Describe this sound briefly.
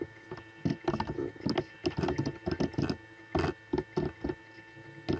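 Typing on a computer keyboard: irregular runs of key clicks with short pauses, over a steady electrical hum.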